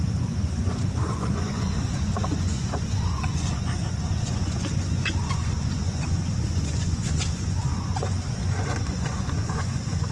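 Outdoor ambience: a steady high-pitched insect drone, with scattered short clucking calls and faint clicks over a low rumble.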